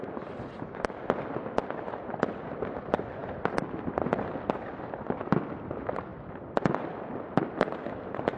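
Many fireworks going off across a town at once: a continuous crackling wash with irregular sharp bangs from bursting shells and firecrackers, a few each second.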